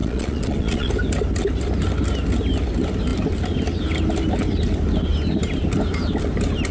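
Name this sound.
chickens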